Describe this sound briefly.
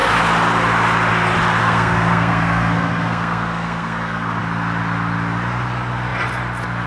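Road traffic passing, its tyre hiss swelling and fading over a steady low engine hum.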